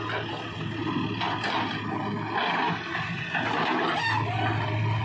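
JCB 3DX backhoe loader's diesel engine running with a steady low hum while its bucket swings back and digs into the earth. Three short, loud, harsh bursts come about a second apart in the middle.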